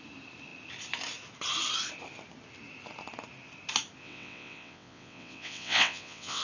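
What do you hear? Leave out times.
Pages of a paperback book being turned and smoothed by hand: soft paper rustles and swishes.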